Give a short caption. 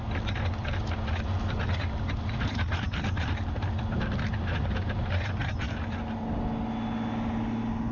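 John Deere 7810 tractor's diesel engine running steadily under load, pulling a five-bottom moldboard plow through the field.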